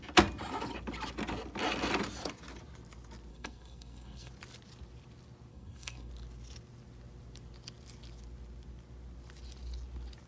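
A sharp plastic click as an ink cartridge is released from a Canon inkjet printer, then about two seconds of scraping and rustling as the cartridge is handled in gloved hands. After that, only faint, scattered ticks.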